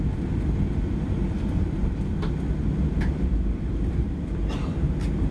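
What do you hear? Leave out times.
Inside the cabin of a Boeing 737-700 taxiing: its CFM56 engines run at taxi power, with tyres rolling on concrete, making a steady low rumble. A few short clicks and knocks sound through it.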